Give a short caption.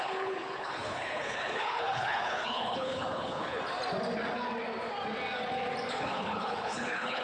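Basketball bouncing on a hardwood gym floor during play, amid many voices of players and spectators echoing in a large hall.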